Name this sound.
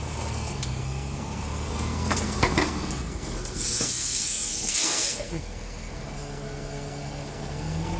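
tow truck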